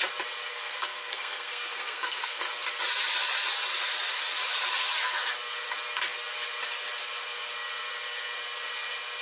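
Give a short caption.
Steel parts and hand tools clinking and knocking on a metal workbench as square steel tubing and all-thread rods are handled.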